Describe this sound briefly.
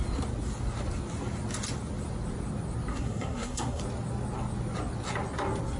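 Scattered light clicks and knocks of a screwdriver and parts against the grill's metal frame during assembly, over a steady low rumble.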